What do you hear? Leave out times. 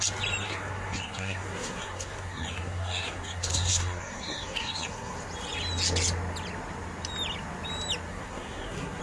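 A flock of budgerigars chirping and chattering.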